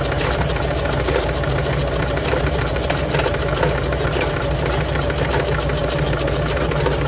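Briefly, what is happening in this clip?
Singer Heavy Duty sewing machine running steadily while stitching through climbing rope: a steady motor whine under rapid clicking.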